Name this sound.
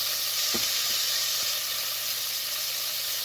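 frying food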